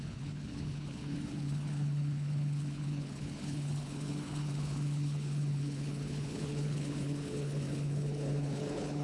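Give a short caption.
Ariens Zoom 42 zero-turn mower's engine running steadily while mowing.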